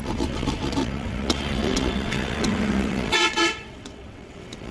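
A vehicle horn honks once, briefly, a little over three seconds in, over steady low street-traffic rumble with scattered light clicks.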